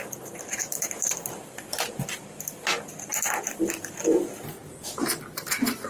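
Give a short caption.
Scattered, irregular light clicks and taps of small parts and hand tools being handled.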